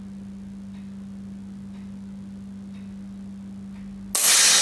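Precihole NP60 Draco .177 break-barrel nitro-piston air pistol fired once, a sudden loud shot about four and a half seconds in that rings away over about a second. A steady low hum runs underneath.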